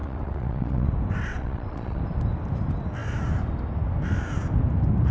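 A bird calling four times, short calls spaced about a second apart starting about a second in, over a steady low rumble.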